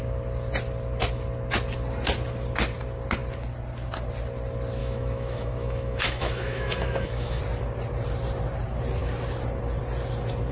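Deba knife chopping down onto a wooden cutting board while filleting fish: six sharp knocks about half a second apart, then one more a few seconds later, over a steady low hum.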